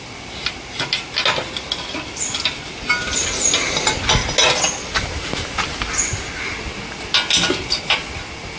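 Scattered metal clinks and knocks from a motorcycle silencer, its tailpipe and a gas welding torch being moved and set down, a handful of separate hits with the loudest about halfway through. The torch is not lit: there is no burner hiss.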